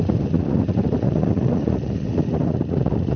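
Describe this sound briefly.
Motorbike engine running steadily while riding, mixed with rough wind rush on the microphone.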